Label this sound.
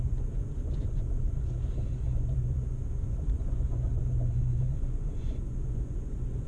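off-road vehicle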